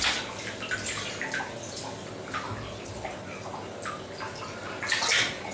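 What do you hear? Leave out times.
Tap water pouring into a bathtub while legs in wet shoes splash and slosh in the water.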